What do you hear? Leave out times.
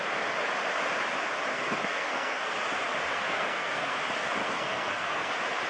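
Steady wash of ocean surf, an even rushing noise that holds level throughout.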